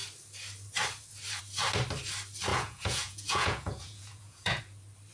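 Wooden spoon stirring and scraping semolina through hot ghee in a non-stick frying pan: a run of short scraping strokes, a little under two a second, stopping about a second before the end.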